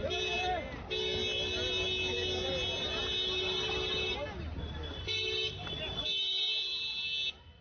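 Car horn honking: a short toot, then one long blast of about three seconds, then two shorter toots, over the chatter of a crowd. The sound drops away sharply near the end.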